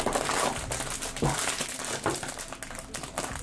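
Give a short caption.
A foil-wrapped blind-box mini plush being pulled from its cardboard box and handled, the foil wrapper crinkling and crackling throughout, with a couple of sharp clicks.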